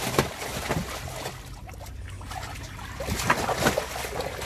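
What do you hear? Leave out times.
Water splashing and sloshing as large netted fish thrash in a shallow, water-filled tarp-lined boat hold, with sharp slaps.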